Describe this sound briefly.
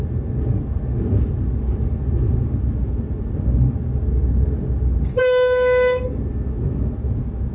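Train horn sounding in blasts.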